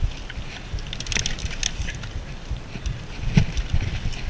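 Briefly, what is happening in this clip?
Giant Anthem SX full-suspension mountain bike rolling fast over a rough dirt trail: a steady low rumble from the tyres and the ground, with scattered rattles and clicks from the bike.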